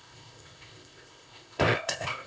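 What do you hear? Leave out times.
A pot of egusi soup frying and sizzling on the stove over a steady low hum, with a few small clicks.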